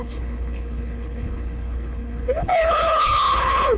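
A child's long, high-pitched scream, held about a second and a half in the second half, its pitch slowly falling and dropping at the end, over a steady low hum.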